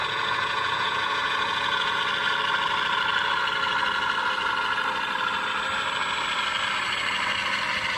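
Radio-controlled T-28 Trojan model airplane's motor running steadily at low throttle while the model taxis on the runway.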